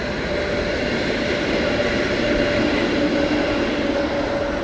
Sound effects > Vehicles
Tram 2025-10-27 klo 20.13.02
Sound recording of a tram passing by. Recording done in Hervanta, Finland near the tram line. Sound recorded with OnePlus 13 phone. Sound was recorded to be used as data for a binary sound classifier (classifying between a tram and a car).